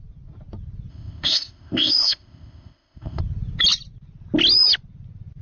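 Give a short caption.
Rail lure-call recording.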